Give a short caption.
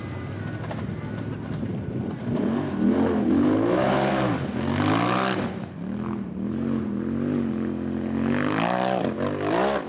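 Race UTV engine running under load on a steep dirt hill climb.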